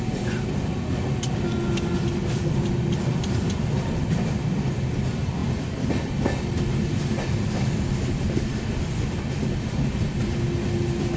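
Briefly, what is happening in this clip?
Sapt Kranti Express passenger coach running through a station without stopping, heard from the open doorway of the coach: a steady rumble and clickety-clack of wheels on the rails.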